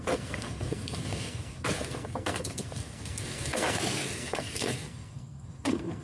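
Oil palm harvesting chisel (dodos) on a long pole chopping into the frond bases of an oil palm: about eight sharp chops at irregular intervals, with a burst of rustling palm fronds around three and a half seconds in.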